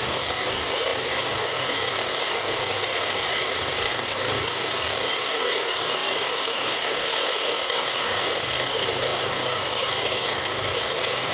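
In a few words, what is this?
milling machine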